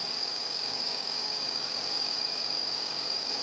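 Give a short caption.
Three heavy rotary hammers (SIMKO SR890-52MA, DeWalt D25700 and Bosch GBH 8-45 DV) running together, core drilling 110 mm holes into a concrete wall. They make a loud, steady mechanical din with a high whine on top.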